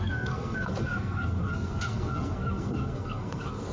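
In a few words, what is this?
gull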